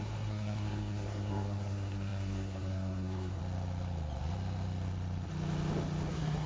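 Ducati Monster 620's air-cooled V-twin engine running while riding at road speed, with wind noise on the bike-mounted microphone. The engine note dips briefly about four seconds in, then settles at a steady pitch again.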